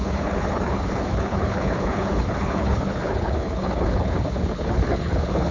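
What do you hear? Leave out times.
Honda CB1000R inline-four engine running under heavy wind buffeting on the microphone at highway speed.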